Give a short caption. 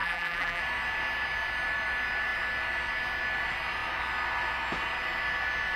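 Heat gun blowing steadily, a constant rush of air with a high whine, heating a piece of smoked plexiglass to soften it for bending.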